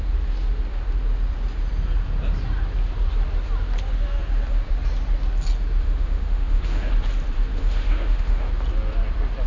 lockerer kanaldeckel auf dem fussgänger trottoir, verkehrslärm, gesprächfetzen und schritte, nachmittags mit böigen winden
soundmap nrw: social ambiences/ listen to the people - in & outdoor nearfield recordings